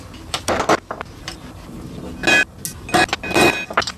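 Walnut trivet strips and a small bag of brass rivets handled and set down on a wooden workbench: a few short, sharp clinks and clacks in small clusters, the loudest in the second half.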